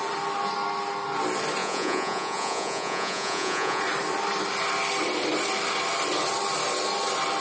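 Electric shoe shine machine running: a steady motor hum with the rotating brush scrubbing against a leather shoe pressed onto it, the brushing swelling and easing as the shoe is moved about.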